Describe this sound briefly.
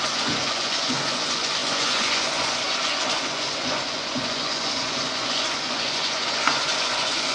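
Chicken halang-halang cooking in a pan on the stove, with a steady sizzle. A few sharp clicks of a utensil against the pan come through it.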